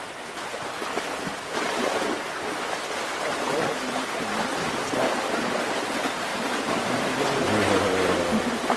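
Floodwater rushing through a breach eroding in a noncohesive earthen dam, a steady rush that steps up about one and a half seconds in and grows louder as the breach widens.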